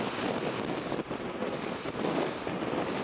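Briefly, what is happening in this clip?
Heavy storm surf breaking and washing up the shore, with wind buffeting the microphone.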